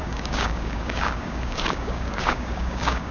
cologne, stadtgarten, sbahn haltestelle - station walk
short walk along the stracks and down the station, late evening
September 2011